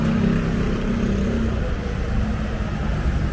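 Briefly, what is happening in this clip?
Street traffic on a busy city road: a steady wash of engine and tyre noise.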